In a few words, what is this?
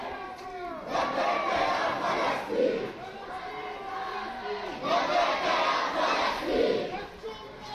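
crowd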